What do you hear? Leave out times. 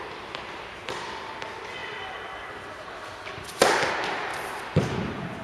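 Tennis serve in an indoor hall: a few light taps of the ball before the serve.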